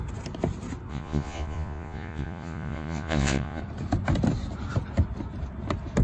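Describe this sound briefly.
Rubber weatherstrip seal being pulled up from the edge of a Tesla Model S front-trunk opening.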